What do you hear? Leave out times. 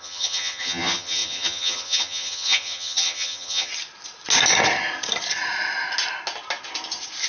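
Screwdriver driving a screw through a copper pipe clip into an anchor in the concrete floor, metal scraping and grinding as the screw turns.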